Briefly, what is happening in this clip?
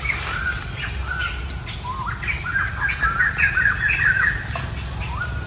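Small birds calling in forest.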